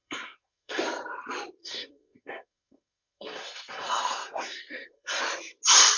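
A woman breathing hard during a cardio workout, in short forceful exhales and grunts. They come in choppy bursts with silence between, the loudest near the end.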